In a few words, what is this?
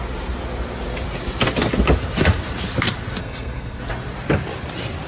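handling noise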